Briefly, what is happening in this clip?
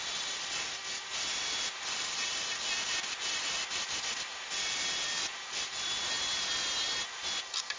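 Scratchy abrasive hiss of rusty metal parts being scrubbed or sanded clean, broken by frequent short pauses.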